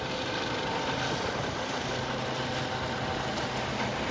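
Helicopter climbing away overhead after take-off: a loud, steady rotor beat with a steady engine whine over it.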